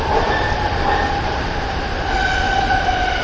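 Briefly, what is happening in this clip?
Electric commuter train's traction motors whining and falling slowly in pitch as it brakes into a station, over a steady rumble of wheels on rail.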